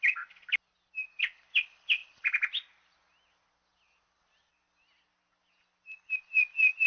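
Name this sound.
bird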